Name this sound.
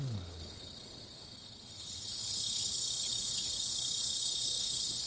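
cicada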